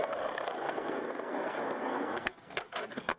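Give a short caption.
Skateboard urethane wheels rolling over concrete, a steady rough rumble broken by many sharp clacks as the board pops, lands and strikes ledges and ramp edges. The rolling drops away for a moment a few times where one clip gives way to the next.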